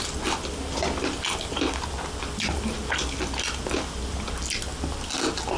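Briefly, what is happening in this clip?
Close-miked chewing of crispy fried chicken and biryani rice, with sharp, irregular crunches of the fried coating.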